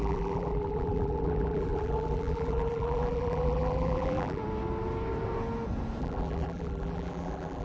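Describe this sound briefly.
Race car engine accelerating hard through the gears.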